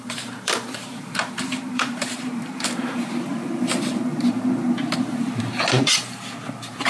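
Plastic screen bezel clips of a laptop lid snapping into place under finger pressure: several sharp clicks at uneven intervals, over a low steady hum.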